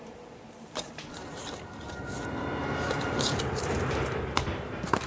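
Trading cards being handled on a table: a light tap about a second in, then soft rustling that grows louder, and a foil card pack starting to crinkle near the end.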